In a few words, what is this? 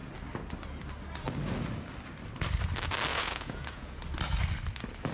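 fireworks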